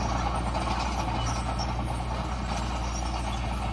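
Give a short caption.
Komatsu D20P bulldozer's diesel engine running steadily.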